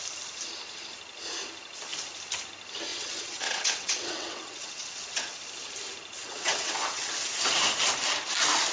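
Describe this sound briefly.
Artificial fir garland rustling and crackling as it is handled and fastened along a door frame, with scattered small clicks.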